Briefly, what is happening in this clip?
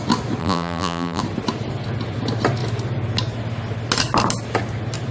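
Metal clicks and ticks of a screwdriver working against the steel housing of a twin-tub washing machine's spin-dryer motor: a run of sharp ticks.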